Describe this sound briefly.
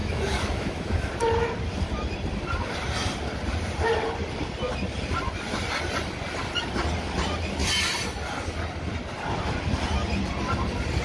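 Loaded covered hopper cars of a freight grain train rolling past.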